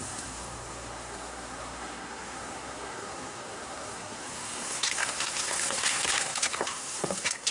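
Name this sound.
car interior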